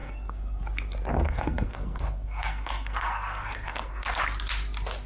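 Cardboard packaging and plastic film crinkling, with small scattered clicks, as a folding phone is lifted out of its box.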